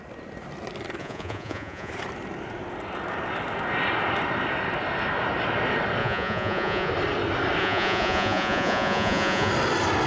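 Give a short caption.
Twin-jet airliner on final approach.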